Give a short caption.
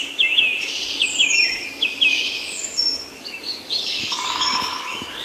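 Small birds chirping and calling all through, a dense, busy mix of short high chirps.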